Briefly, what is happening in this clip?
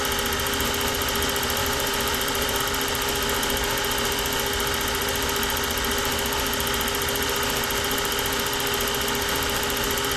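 Film projector running: a steady mechanical whir and hum with a constant tone.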